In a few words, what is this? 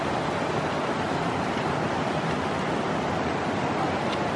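creek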